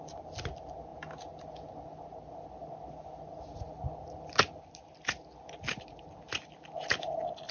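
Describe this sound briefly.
Hands handling plastic trays and palettes of clay and paint: scattered light plastic clicks and taps.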